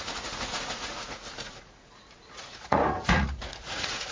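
Doubled plastic carrier bags rustling and crinkling as they are opened and handled, with a louder bump about three seconds in.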